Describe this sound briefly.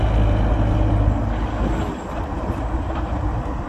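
Heavy diesel engines of an excavator and dump trucks running steadily while the excavator loads a truck.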